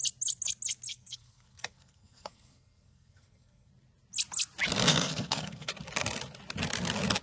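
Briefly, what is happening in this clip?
Fledgling bird giving short high-pitched begging chirps, singly and in quick runs of four or five, while being hand-fed.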